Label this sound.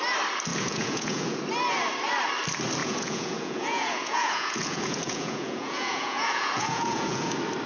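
crowd chant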